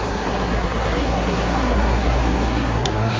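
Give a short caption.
Steady street traffic: cars and trucks running past.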